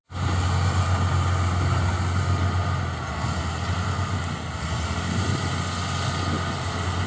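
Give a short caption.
Heavy diesel construction machinery running steadily.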